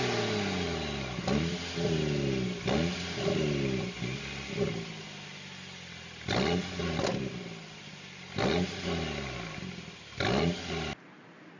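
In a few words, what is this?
car exhaust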